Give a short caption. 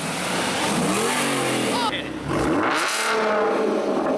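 Several sports-car engines, among them a Lotus Evora and a Dodge Viper GTS, revved one after another in quick cuts. Each rev is a fast climb in pitch that falls straight back, about half a dozen in all.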